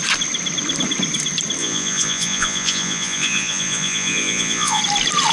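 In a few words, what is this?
insects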